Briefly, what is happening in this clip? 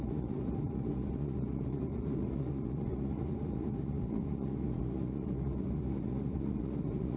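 Boeing 737-400 cabin noise from its CFM56-3 turbofan engines at taxi power, heard from a window seat: a loud, steady rumble with a constant whine held on one pitch.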